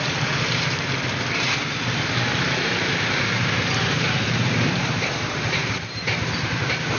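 Steady street-market background noise: a constant low mechanical hum under a haze of traffic noise and faint voices.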